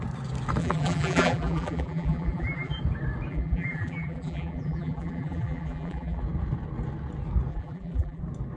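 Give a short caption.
Molten aluminium gargling and spitting in a still-damp plaster investment mould.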